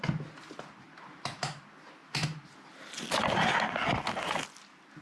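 Plastic clicks and knocks of a handheld multimeter and its test probes being handled on a workbench, a few sharp clicks about a second apart, then a longer rattling shuffle from about three and a half seconds in.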